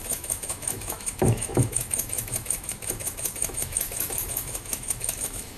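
A fast, even run of light crisp clicks and scraping, with a sharper knock about a second in: crunchy dry chatpate ingredients being stirred together in a bowl.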